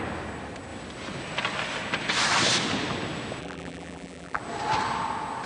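Cotton practice uniforms and hakama rustling and bare feet moving on a dojo mat as two practitioners get up from a pin and step apart, with one louder swish about two seconds in and a few light taps, over steady tape hiss.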